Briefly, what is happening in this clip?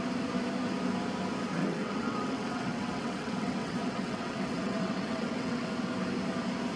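Steady hiss and hum of TIG welding on a stainless steel tank, the arc and welding equipment running without a break over a constant low drone.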